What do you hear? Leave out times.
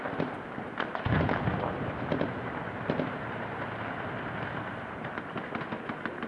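Heavy gunfire: many irregular shots, some close together in quick bursts.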